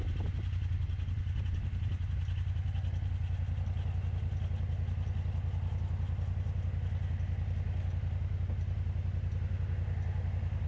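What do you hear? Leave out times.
Kymco AK550 maxi-scooter's engine running at road speed, picked up close by a camera mounted on the bike, over steady wind and road noise.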